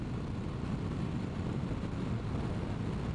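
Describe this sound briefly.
Motorcycle under way: a steady rumble of engine and wind noise.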